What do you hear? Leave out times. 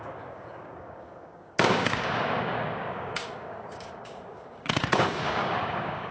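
Aerial firework shells bursting.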